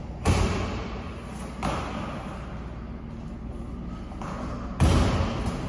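Feet landing hard on a plyometric box during box jumps: two heavy thuds about four and a half seconds apart, with a lighter knock between them.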